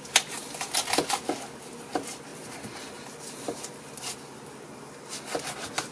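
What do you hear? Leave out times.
Knife working along a raw duck carcass on a plastic cutting board, cutting the meat off the bones: scattered light clicks and taps at irregular intervals.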